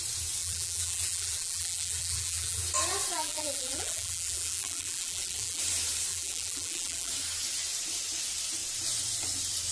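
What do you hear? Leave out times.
Chopped tomatoes and onion frying in a clay pot, with a steady sizzle as they are stirred with a wooden spoon.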